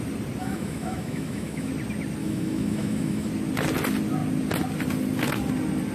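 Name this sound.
dove wings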